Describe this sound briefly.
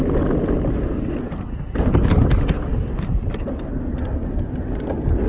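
Mountain bike riding fast down a dirt trail: knobby tyres rumbling over the dirt, with sharp clicks and rattles from the bike.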